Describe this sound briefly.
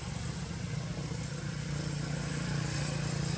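Road traffic: vehicle engines passing, the low engine rumble swelling and fading in turns.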